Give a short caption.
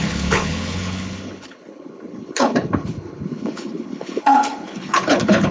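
A kei truck's small engine starts and runs while the truck drives out of a garage.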